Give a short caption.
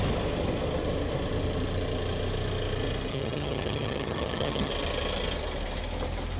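A vehicle engine idling steadily.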